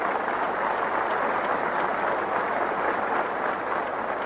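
Audience applauding: a steady wash of clapping hands that eases off near the end.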